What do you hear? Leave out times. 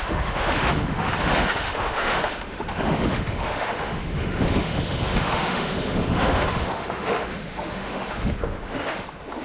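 Wind buffeting the microphone over repeated splashing of someone wading through shallow water toward a mudflat.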